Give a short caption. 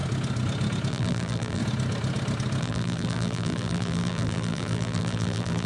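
Suzuki GSX750F motorcycle's inline-four engine idling steadily.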